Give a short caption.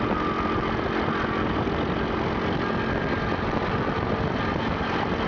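Off-road vehicle's engine running over a gravel track with steady road and wind noise.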